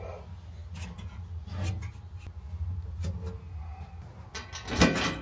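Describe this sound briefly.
Sharp clicks and light metallic knocks as screws are undone with a small hex driver inside a laser engraver's sheet-metal cabinet, over a low steady hum.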